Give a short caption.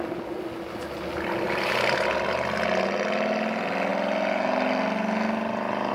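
1966 Ford flatbed truck with vertical exhaust stacks driving past and pulling away, its engine note climbing through the gears with breaks at each shift, about three in all.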